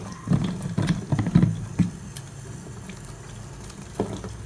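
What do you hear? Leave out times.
Raw shrimp being washed by hand in a plastic tub of water: splashing and sloshing in several short bursts as the shrimp are stirred.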